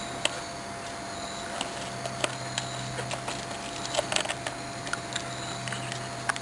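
A raccoon crunching hard acorns: irregular sharp cracks and clicks of shell between its teeth, with a quick cluster of cracks about four seconds in, over a steady low hum.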